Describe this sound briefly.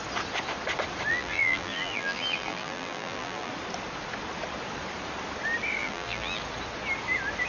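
Small birds chirping on and off over a steady outdoor background hiss.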